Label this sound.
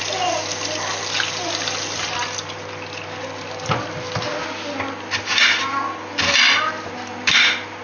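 knife chopping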